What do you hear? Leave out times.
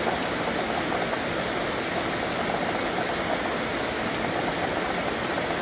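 Steady city rain falling, an even, unbroken wash of sound with no single drops standing out.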